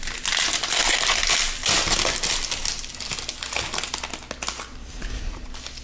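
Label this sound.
card pack wrapper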